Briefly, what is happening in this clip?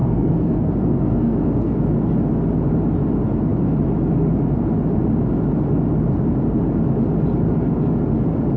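Steady jet engine and airflow noise heard inside the cabin of an Airbus A330-200 powered by GE CF6-80E1A3 turbofans: a constant low rumble with a faint hum, unchanging throughout.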